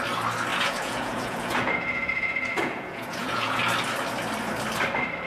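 Cyril Bath 150-ton mechanical press brake running through its stroke twice. Each stroke is a swelling hiss of air from its air-tripped clutch and brake, ending in a sharp click, over the steady hum and whine of the running machine.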